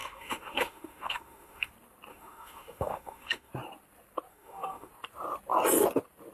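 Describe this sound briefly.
Close-miked mukbang eating sounds: wet chewing and smacking of noodles and wontons in chili oil, with several louder slurps as mouthfuls are sucked in from the chopsticks.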